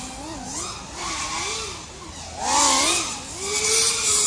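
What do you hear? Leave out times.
FPV racing quadcopter's brushless motors whining as it flies the track.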